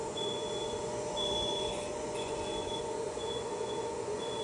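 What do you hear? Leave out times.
A 9-inch Bosch angle grinder runs a shallow cut through a stone slab inside a dust-extraction cover.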